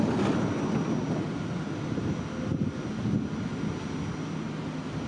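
St. Louis R44 subway car standing at the platform: a sudden burst of noise as its doors open, then the stopped train's steady low noise with a faint high whine.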